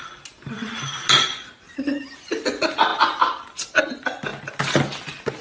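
Ceramic bowls knocking and clinking on a tabletop, with one sharp clink about a second in, followed by laughter and voices.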